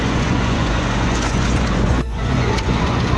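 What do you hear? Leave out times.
Steady wind and road noise from a moving vehicle, with a low engine hum underneath.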